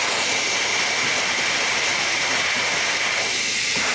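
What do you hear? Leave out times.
Airbrush spraying shading paint with a steady hiss of air, the lower part of the hiss thinning briefly a few times as the spray is eased off.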